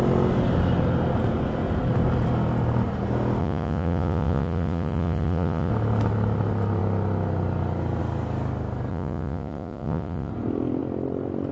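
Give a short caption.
Exhaust of a Ducati Scrambler Full Throttle's air-cooled L-twin while riding.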